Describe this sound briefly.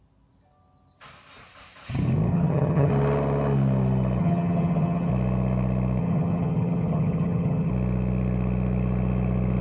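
2017 Subaru WRX's turbocharged flat-four, fitted with a Grimmspeed catted J-pipe and Carven cat-back exhaust, cold-started.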